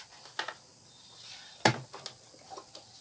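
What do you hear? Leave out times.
Handling noise from a multimeter and its test leads: a scattered series of light clicks and taps as the probes and meter are picked up, set down on a table and brought to a refrigerator compressor's terminal pins.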